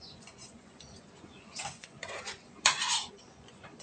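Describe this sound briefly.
Spoons clinking and scraping against plates while eating: a handful of sharp clinks.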